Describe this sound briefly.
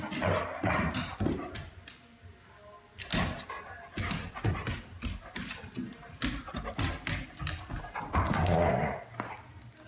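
A dog moving about on a hardwood floor.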